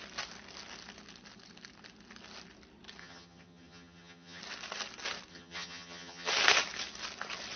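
Clear plastic packaging crinkling as it is handled and opened by hand, in irregular rustles, with a louder burst of crinkling about six seconds in.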